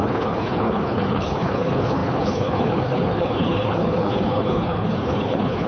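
A marker writing on a whiteboard, a few faint strokes in the first half, over a steady background hum and hiss.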